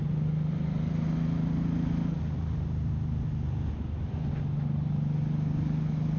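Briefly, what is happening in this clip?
Suzuki M109R (VZR1800) V-twin engine under way.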